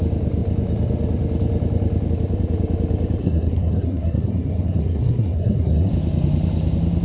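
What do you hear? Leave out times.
ATV engine running.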